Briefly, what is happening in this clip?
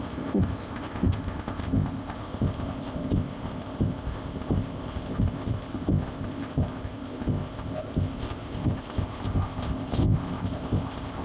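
Car driving slowly through a flooded street, heard from inside the cabin: a steady mix of engine and water noise.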